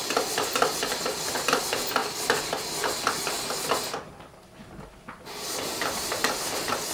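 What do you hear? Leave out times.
Hand-cranked countertop spiralizer cutting a peeled raw butternut squash into spaghetti-like noodles: a dense, crunchy crackle of the blade shaving the hard flesh.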